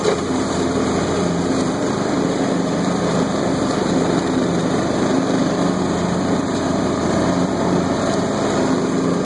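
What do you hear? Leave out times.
Troy-Bilt Horse XP 20-horsepower riding lawn tractor running steadily at about two-thirds throttle, its deck blades cutting thick field grass and brush. The engine holds an even pitch under the load and never bogs.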